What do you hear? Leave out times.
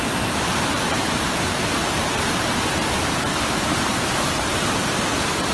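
Whitewater river rapids rushing steadily.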